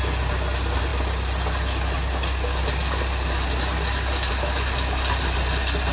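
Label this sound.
tractor engine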